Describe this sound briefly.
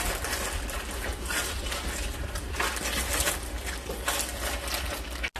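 Soft, irregular squelching of fresh strawberries being crushed and kneaded by hand in a stainless steel pot, the first mashing step of homemade strawberry jam.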